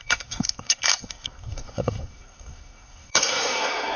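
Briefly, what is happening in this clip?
A shot-timer beep.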